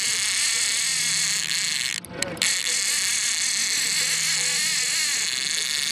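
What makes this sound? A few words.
fishing reel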